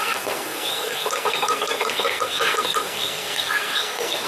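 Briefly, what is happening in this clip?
Cabbage balls deep-frying in hot oil in a kadai: a fast crackle of small pops.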